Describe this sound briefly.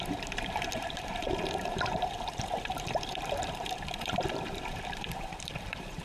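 Shallow-sea ambience heard with the microphone underwater: a steady, muffled wash of moving water, with scattered sharp clicks and crackles throughout.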